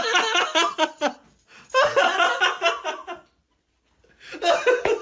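A person laughing in three bouts of quick, pulsing laughter with short pauses between, at a husky walking in dog boots.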